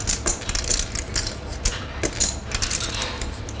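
Poker chips clicking against each other in many quick, irregular clicks, over a low steady room hum.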